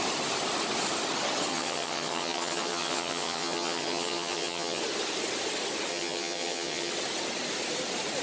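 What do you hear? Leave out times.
Waterfall cascading over rocks: a steady rush of falling water.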